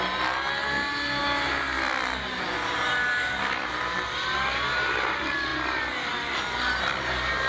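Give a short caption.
Radio-controlled 3D aerobatic helicopters flying overhead, their rotors and motors whining with the pitch sweeping up and down as they throw the models through manoeuvres.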